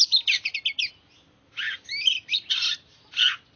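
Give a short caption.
Long-tailed shrike (cendet) singing: a few quick, shrill chattering phrases.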